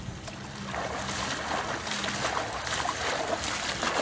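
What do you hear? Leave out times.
Water splashing from a snorkeler swimming front crawl at the surface, arm strokes slapping and churning the water in an irregular run.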